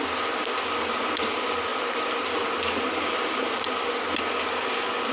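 A metal spoon stirring gram flour and water into a thick batter in a stainless steel bowl, the spoon clicking against the bowl a few times at irregular moments, over a steady faint hum.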